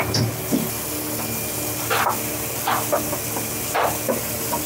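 Wooden spatula scraping and tapping against a non-stick frying pan while stirring ginger-garlic paste in a little oil: faint, irregular clicks and scrapes, about ten of them.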